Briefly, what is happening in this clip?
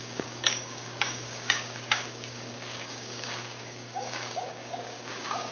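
Garden hose spraying water in a steady hiss.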